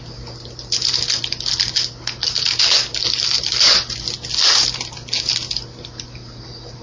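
A Yu-Gi-Oh booster pack's foil wrapper being torn open and crinkled by hand: a run of crackling rustles starting about half a second in, loudest around three and a half and four and a half seconds in, stopping about five and a half seconds in.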